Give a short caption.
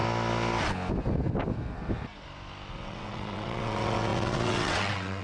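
Yamaha XT600 single-cylinder four-stroke engine accelerating hard through the gears, heard from on the bike with wind rush; the revs climb and fall back at each gear change.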